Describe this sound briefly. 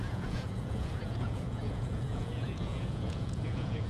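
Mine train roller coaster cars rolling slowly along the track with a steady low rumble, riders' voices chattering over it.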